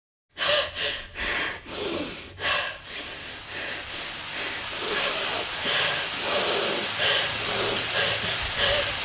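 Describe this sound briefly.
Kitchen faucet running into the sink.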